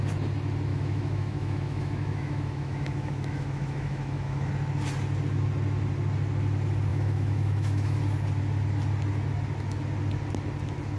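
Steady low mechanical hum, as of a fan or motor running, with one sharp click near the end.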